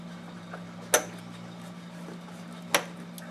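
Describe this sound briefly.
Sharp metallic clinks of a wrench against the line fitting on top of a clutch master cylinder.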